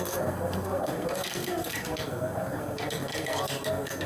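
A few light metallic clinks and taps of a stainless-steel mixer-grinder jar being handled and tipped against a cooking pot.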